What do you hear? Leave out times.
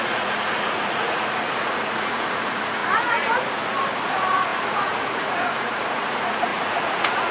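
Steady outdoor background noise, a continuous rushing hiss, with scattered bird chirps.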